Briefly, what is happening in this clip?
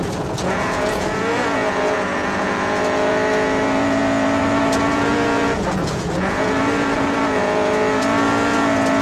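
Rally car engine heard from inside the cockpit, running hard at high revs the whole time.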